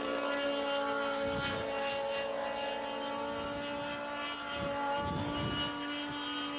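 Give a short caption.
Propeller-driven radio-control model airplane's engine running at a steady high pitch in flight.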